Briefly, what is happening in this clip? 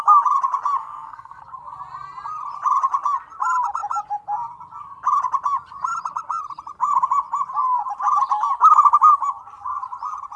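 Several zebra doves (perkutut) cooing at once, their calls overlapping into a busy, almost unbroken chorus.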